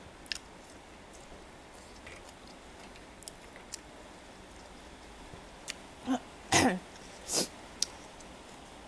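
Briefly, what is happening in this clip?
Eating sounds of a person with a mouthful of very spicy noodles: faint wet chewing clicks.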